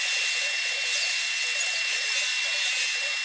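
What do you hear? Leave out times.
Steady hissing noise with a constant whine.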